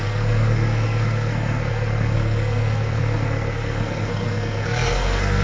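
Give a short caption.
Farm diesel engine idling steadily, heard from a tractor cab.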